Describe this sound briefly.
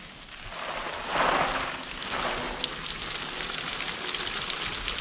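Spray of water pattering onto dry soil and plant leaves like rain, swelling and fading as the spray is swept about.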